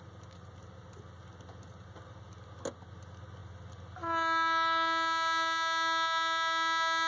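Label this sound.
locomotive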